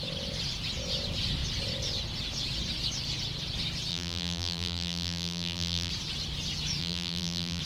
東里村, Fuli Township - Birdsong
After the rain, Birdsong, Traffic Sound
Zoom H2n MS +XY
Hualien County, Taiwan, 7 September, 18:06